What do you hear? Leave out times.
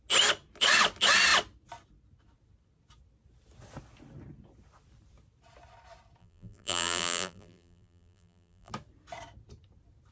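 Cordless drill driving a screw through a plate into a pedestal base.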